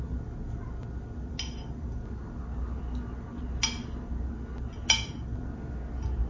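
Tongs tapping against a glass food container: three light clinks, each with a brief ringing, over a faint low hum.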